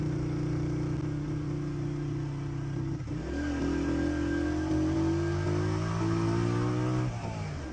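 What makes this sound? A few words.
vehicle engine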